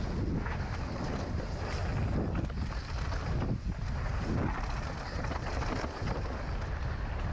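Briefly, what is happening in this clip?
Wind buffeting an action camera's microphone on a mountain bike riding down a dirt trail, with tyres rolling on dirt and frequent rattles and knocks from the bike over bumps.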